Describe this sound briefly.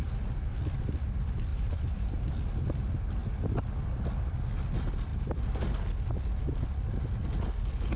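Wind buffeting the microphone and tyre rumble from an ICE Sprint X 26 recumbent trike riding along a track, with scattered small rattles and knocks from bumps.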